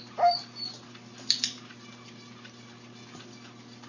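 A dog gives one short rising whine about half a second in, and a stainless steel bowl clinks as the dog noses at it, with one sharp clink about one and a half seconds in, over a steady low hum.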